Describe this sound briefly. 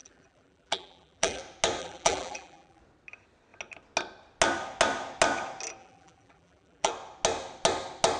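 Hammer striking a steel drift to drive a wheel bearing onto the front hub housing of a John Deere 4WD tractor.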